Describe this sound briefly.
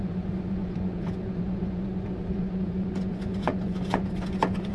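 A small portable engine-driven generator hums steadily throughout.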